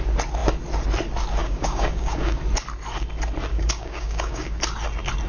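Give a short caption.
Close-miked biting and crunching of chunks of powdery white ice, a dense run of crisp crackles and crunches.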